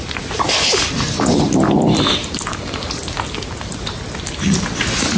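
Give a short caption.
Kittens pawing and biting at a fabric gift bag and small gnome toy hanging on a pen.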